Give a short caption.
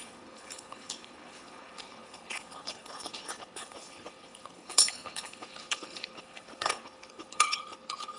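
Mealtime eating sounds: metal spoons and chopsticks clinking and scraping against stainless-steel bowls and dishes, with chewing.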